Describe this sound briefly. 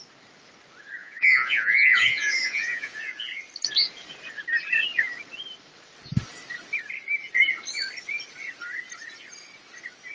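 Birds chirping and warbling in quick, varied phrases from the bush.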